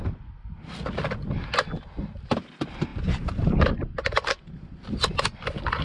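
Irregular clicks and clacks of an Ares CTAR airsoft rifle being handled during a magazine change.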